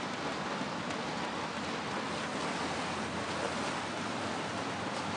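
Steady wash of splashing water from swimmers racing butterfly in an indoor competition pool.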